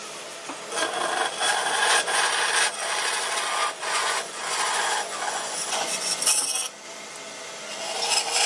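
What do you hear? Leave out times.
Bandsaw blade cutting a curve through a pine board, a continuous rough rasping that dips quieter a few times.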